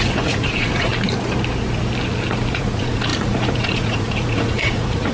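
Steak knife sawing through a cooked ribeye steak on a plate, with faint scraping and light clicks of knife and fork against the plate and one sharper click near the end.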